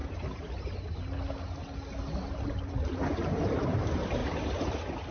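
Seawater lapping and sloshing against shoreline rocks, with a louder wash a little past halfway.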